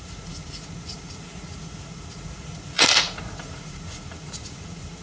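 A single sharp tap of a small hard part being set down on the workbench about two and a half seconds in, over a low steady hum.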